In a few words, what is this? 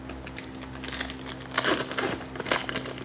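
card pack wrapper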